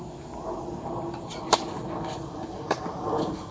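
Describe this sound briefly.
Tennis ball struck by racquets in a rally on a clay court.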